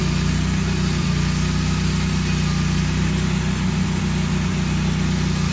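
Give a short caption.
Wood-Mizer LT15 portable band sawmill: its engine idles.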